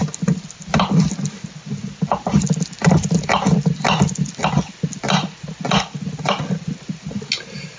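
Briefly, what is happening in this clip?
Kitchen knife chopping garlic cloves on a cutting board.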